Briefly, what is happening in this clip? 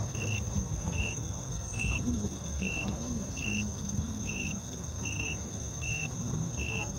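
Dusk insect chorus: a steady high-pitched drone.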